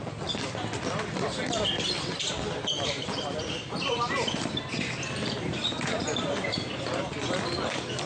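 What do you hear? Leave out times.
Floorball play heard from the sideline: sharp irregular clicks of plastic sticks striking the ball and each other, and footfalls on the plastic court, under a background of players' and spectators' voices.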